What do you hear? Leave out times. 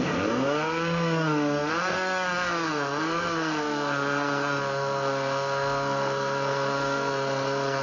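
Portable fire pump engine running hard at high revs.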